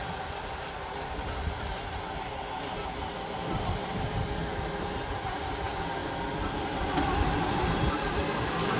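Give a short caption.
Small electric tractor running while it pulls a rotary tiller through soil: a steady mechanical hum and whine over a rumble.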